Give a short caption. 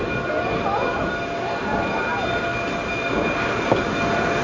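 Canadian Pacific 2317, a 1923 Montreal Locomotive Works steam locomotive, at work: a steady mechanical din with faint steady tones.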